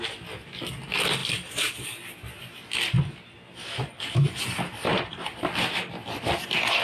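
Cardboard packaging being handled: irregular rustling and scraping of the box and its cardboard inserts, with a few short knocks, as a stainless steel mixer-grinder jar is moved inside the box.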